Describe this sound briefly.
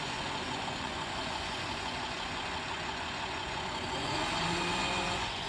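International MaxForce DT466 turbo diesel of a bucket truck running steadily while powering the boom hydraulics.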